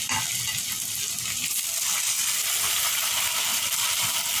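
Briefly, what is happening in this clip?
Batter-coated pointed gourd (potol) strips sizzling in hot oil in a frying pan.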